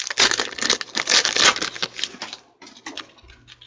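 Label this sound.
foil wrapper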